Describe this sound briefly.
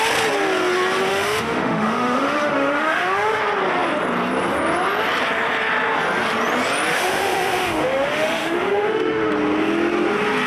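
Several drift cars sliding together, their engines revving up and down constantly, with tires squealing. The sound is loud and never lets up.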